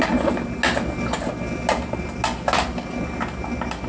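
Light clicks and knocks of a metal measuring cup as chopped onions are scooped and packed into it, a handful of sharp taps at irregular intervals.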